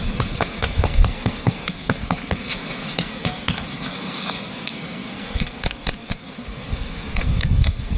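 Quick light taps of a wooden block driving a new 50×70×12 rubber oil seal into the metal seal housing of a rotary tiller's wheel axle, worked round the seal's rim. The taps come about four a second at first, then in short runs of three to five with pauses between.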